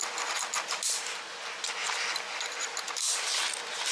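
A thin nylon Patagonia hip pack being handled, its fabric rustling and its plastic buckle and webbing strap clicking and scraping in short scratchy bursts, with a louder rustle about three seconds in.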